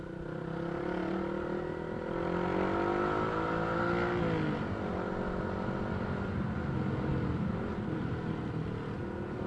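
Motorcycle engine accelerating, its pitch rising for a few seconds, dropping sharply about four seconds in, then climbing slowly again, over a steady low wind rumble on the microphone.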